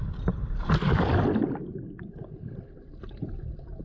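A freediver's fins splashing at the water's surface as he dives, loudest about a second in, after which the sound turns muffled underwater: a low rumble with faint scattered clicks.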